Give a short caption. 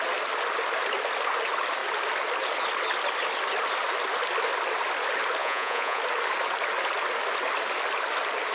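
Small woodland brook running over stones, a steady rush of water.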